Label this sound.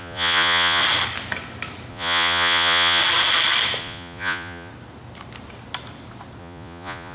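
cordless driver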